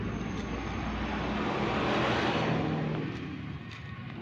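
A motor vehicle passing on the road, its noise swelling about two seconds in and then fading away. A few faint sharp clicks follow near the end.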